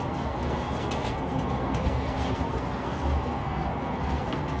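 Steady running noise of a moving train heard inside the passenger carriage: a continuous rumble with a deep low swell that rises and falls.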